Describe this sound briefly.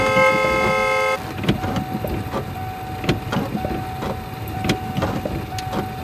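Car horn sounding one long unbroken note, held on after the car has struck a lamp post.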